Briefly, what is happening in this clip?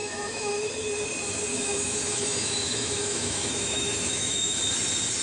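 Double-stack intermodal container well cars rolling past close by, their steel wheels squealing against the rail on the curve in shifting high-pitched tones that come and go over a steady rumble.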